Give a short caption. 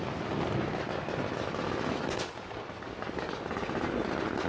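Fireworks finale: a continuous dense barrage of overlapping bursts.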